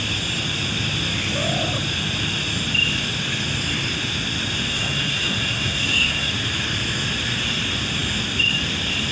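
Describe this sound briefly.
Night insect chorus of crickets, a faint steady high buzz.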